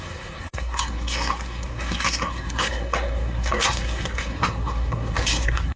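Water splashing and dripping as a wooden chopping board is rubbed and rinsed by hand in a steel bowl of water, in quick irregular splashes.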